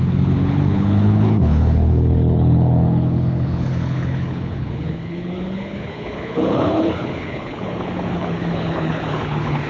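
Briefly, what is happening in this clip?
A run of BMW M car engines revving and accelerating away one after another, including an F80 M3's twin-turbo straight-six and an E92 M3's V8, with the engine pitch climbing and dropping through gear changes and each clip cut off abruptly.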